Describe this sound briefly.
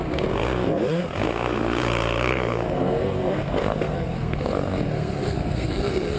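Dirt bike engine revving up and dropping off over and over as it is ridden hard around a motocross track.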